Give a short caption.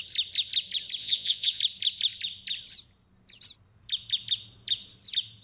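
Bar-winged prinia (ciblek) singing vigorously.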